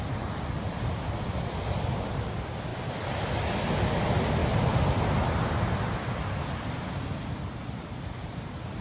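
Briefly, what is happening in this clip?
Ocean surf breaking and washing onto a beach, with wind buffeting the microphone.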